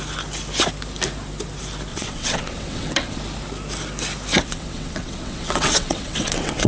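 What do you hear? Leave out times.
Oracle cards handled and laid face down one by one on a wooden table: scattered soft taps and slides of card on wood.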